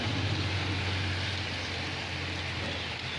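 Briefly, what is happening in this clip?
Steady rain falling during a sunshine shower, with a motor vehicle passing on the wet road.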